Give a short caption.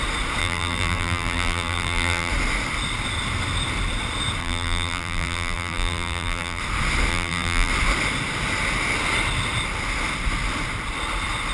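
Steady wind rushing over an action camera's microphone while snowkiting, with a rumbling buffet and a hiss from the board sliding over the snow.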